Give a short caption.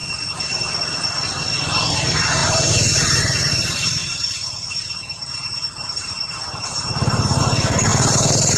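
Steady high-pitched drone of insects, two even tones held throughout.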